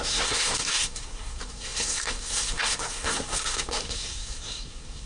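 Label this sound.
paper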